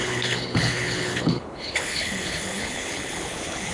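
Aerosol can of spray lacquer spraying over small wooden pieces, a steady hiss.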